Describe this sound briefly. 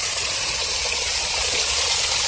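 Water gushing and splashing steadily out of a split in a steel pipe's longitudinal weld seam, with a low hum underneath: the 300 NB ERW pipe's long seam has failed under hydrotest pressure.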